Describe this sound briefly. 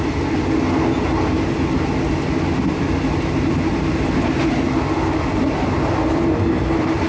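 Diesel express train running at just under 100 km/h, heard from inside the driver's cab: the steady running noise of the engine and the wheels on the rails, with a steady low hum.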